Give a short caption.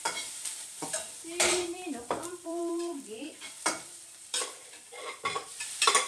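Food sizzling in a pan while a utensil stirs and scrapes it in short, uneven strokes.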